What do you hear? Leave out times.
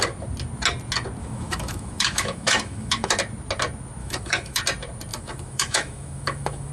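Metal wrench clicking and ticking against a bolt in short, irregular strokes as the bolt of a replacement airbag impact sensor is tightened by hand. A faint low hum sits underneath.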